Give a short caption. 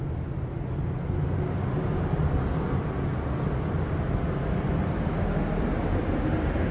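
Steady low rumble of city traffic.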